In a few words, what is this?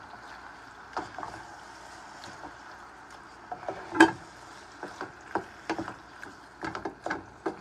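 spatula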